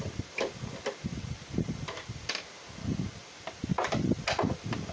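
Clicks and knocks from a hand tool and hands working at the plastic back casing of a Samsung CRT monitor as its screws are taken out: scattered sharp clicks, the loudest two close together about four seconds in, over low handling knocks.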